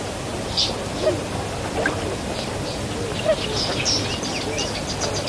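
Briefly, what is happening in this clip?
Waterbirds calling at a shallow pan.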